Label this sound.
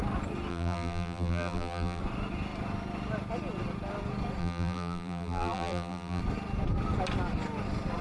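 conversation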